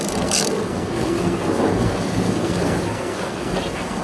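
Sportfishing boat's engine running with a steady low hum, mixed with wind on the microphone and the wash of the sea; two short bursts of noise in the first second.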